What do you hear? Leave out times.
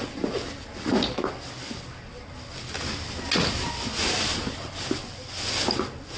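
Thin polythene bags rustling and crinkling as they are handled and pulled apart, with a few sharp clicks and taps.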